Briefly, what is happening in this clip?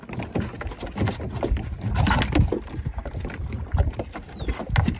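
A dog pacing on a wooden dock, its claws clicking and paws tapping on the boards, with lake water lapping against the dock. A few short, high chirps come through now and then.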